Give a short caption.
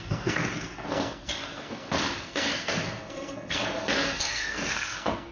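Automatic tubular-bandage rolling and cutting machine running.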